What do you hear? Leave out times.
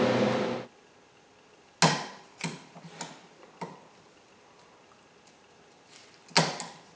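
An electric welder humming steadily.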